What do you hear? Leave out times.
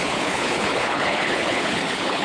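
Steady rush and churn of floodwater thrown up by vehicle wheels ploughing through a flooded street.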